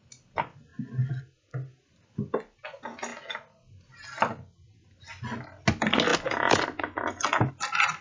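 Irregular clicks, knocks and rustles from a laptop being handled and things on the desk being moved about. They come sparsely at first, then in a dense run from about five and a half to seven and a half seconds in.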